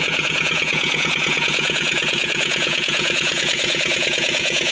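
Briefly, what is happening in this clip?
Old 16 hp Petter diesel engine running steadily at constant speed with a rapid, even beat, driving a tubewell pump by flat belt. The engine is in bad condition.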